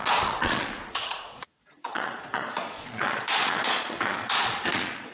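Table tennis rally: the ball clicking off the paddles and the table in a quick, even rhythm of about three hits a second, with a short break about one and a half seconds in.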